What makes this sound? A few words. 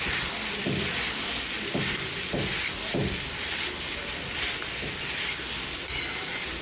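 stirring pan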